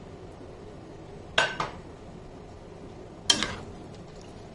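A metal spoon clinking against a saucepan while stirring rice in liquid: a few separate short clinks, with quiet between them.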